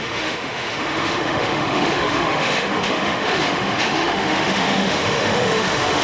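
Tosaden 600-series streetcar (car 615) running along street track toward the listener, growing louder as it approaches, with a few clacks from its wheels on the rails.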